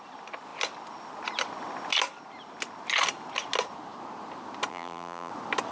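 A series of about a dozen irregular sharp clicks and cracks, the loudest about one and a half and two and a half seconds in.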